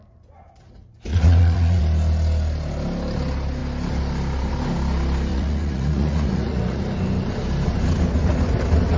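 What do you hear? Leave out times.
Handheld power drill running steadily against a front door, drilling into it to force entry.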